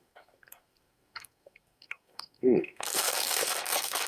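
A very soft orange wine gum being chewed, heard at first only as faint wet mouth clicks. About three seconds in, a loud, dense scratchy rustle starts and runs on.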